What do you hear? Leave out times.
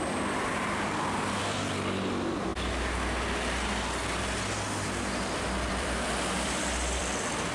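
Roadside traffic: heavy diesel trucks and motorcycles passing one after another, a continuous loud road noise with a low engine rumble that swells and fades as each truck goes by.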